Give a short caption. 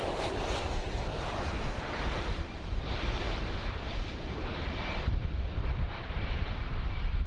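Boeing 727's three rear-mounted Pratt & Whitney JT8D turbofans on final approach, passing close by: a steady high engine whine that drops in pitch as the jet goes past, under a loud rushing jet noise.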